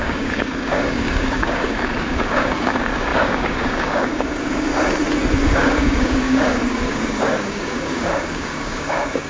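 Mountain bike rolling fast over a dirt trail: continuous tyre and rolling noise with repeated knocks and rattles from bumps, and a steady hum that stops about three-quarters of the way through.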